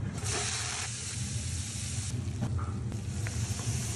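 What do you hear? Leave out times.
Lobster pieces sizzling and hissing loudly in a hot steel pot, over a steady low hum.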